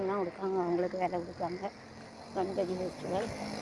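A person talking, with street traffic behind.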